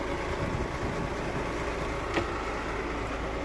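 Fishing trawler's engine running steadily, a constant low hum under an even rush of wind and sea, with a single knock about two seconds in.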